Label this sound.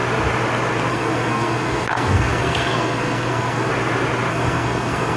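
room tone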